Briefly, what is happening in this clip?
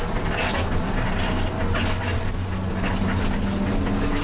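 Hino RK8 260 coach's diesel engine running steadily under way, heard from inside the cabin with road noise and rattle.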